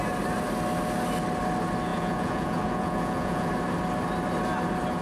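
Diesel locomotive idling steadily, a continuous low engine note with a steady whine above it.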